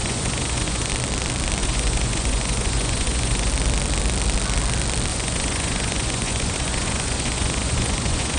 Soundscapes > Urban
2025 09 09 17h50ish Gergueil D35F - Between electric pylons - H2N MS150
Subject : Ambience recording of the electrical pillons when walking between Gergueil and Poisot. Positioned in between them :) Date YMD : 2025 September 09 17h50 ish Location : Gergueil 21410 Bourgogne-Franche-Comté Côte-d'Or France. GPS = 47.245333111172044, 4.824121603791355 Hardware : Zoom H2n MS150° mode. Set at 10 gain. Weather : Cloudy. Processing : Trimmed and added some gain in Audacity.